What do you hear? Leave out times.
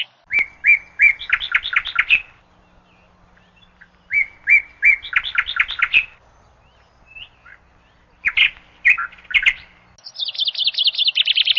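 A songbird singing fast trilled phrases separated by short pauses.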